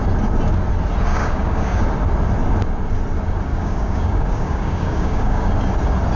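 Steady low rumble of a car driving on a city road, heard from inside the cabin: engine and tyre noise. A faint click about two and a half seconds in.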